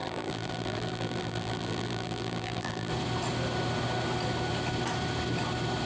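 Robotic assembly cell running: a steady low machine hum, with four sharp clicks over the last four seconds.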